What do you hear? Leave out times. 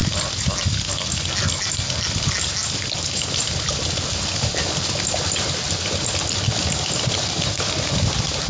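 A flock of domestic ducks quacking as they walk together.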